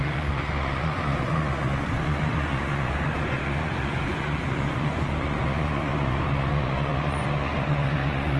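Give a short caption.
Steady road traffic noise from cars passing on a highway.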